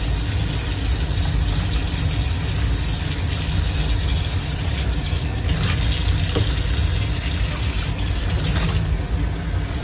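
Sink faucet running in a steady stream, the water splashing into the basin and over a monkey being rinsed under it.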